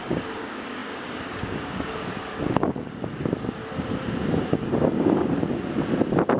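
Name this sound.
wind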